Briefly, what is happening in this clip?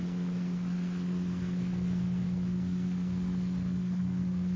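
A Zodiac's outboard motor runs at a steady speed.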